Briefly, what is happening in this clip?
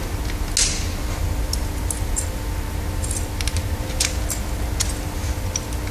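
Steel lifting hardware being handled: a remote-release hook-clamp and shackle clinking and clicking as they are fitted onto a crane hook.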